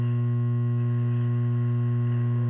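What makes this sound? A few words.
electrical hum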